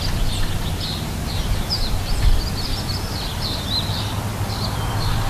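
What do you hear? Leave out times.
Small songbirds chirping without a break, many short high calls overlapping, over a low rumble.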